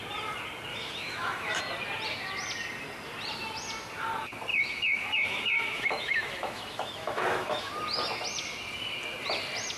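Birds chirping and calling over and over, with a quick run of repeated notes about halfway through. Now and then a spatula gives a soft knock or scrape against the glass bowl as batter is stirred.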